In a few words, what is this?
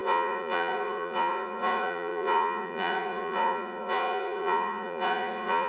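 church bells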